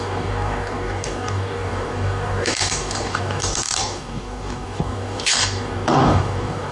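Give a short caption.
Hand crimping tool crimping an RJ45 connector onto a network cable.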